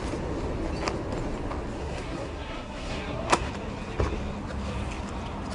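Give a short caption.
Open-air market ambience: a steady low rumble with distant voices, and a few short sharp clicks.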